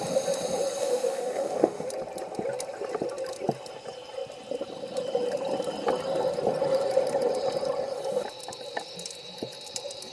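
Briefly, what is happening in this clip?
Scuba diving heard underwater.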